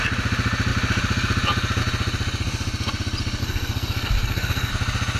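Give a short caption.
Single-cylinder ATV engine idling steadily at a low idle. It is the carbureted four-wheeler being worked on to raise the idle so it won't stall.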